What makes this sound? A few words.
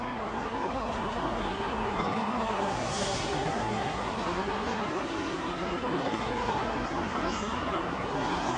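road traffic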